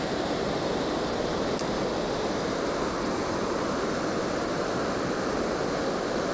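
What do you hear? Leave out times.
Creek water rushing steadily over a small rocky falls and riffle, an even, unbroken rush.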